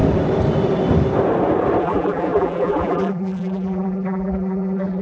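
Cylinder boring machine running: a rough, noisy machine whir with a steady tone that, about two and a half seconds in, gives way to a quieter, steady electric hum.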